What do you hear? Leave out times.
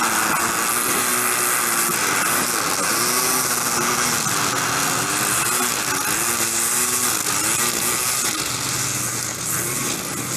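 String trimmer engines running, their pitch rising and falling as the throttle is worked.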